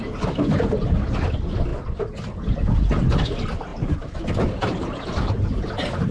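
Wind buffeting the microphone on an open boat at sea, a gusty low rumble, with the water of a choppy sea washing around the hull.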